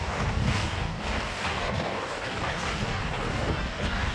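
Wind buffeting the microphone over water rushing and spraying off the hull of a Hobie 18 catamaran sailing fast, with repeated hissing surges of spray.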